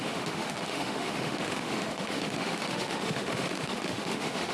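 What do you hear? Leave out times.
Steady rain hitting a window pane: a dense, even hiss scattered with many small drop ticks, without let-up.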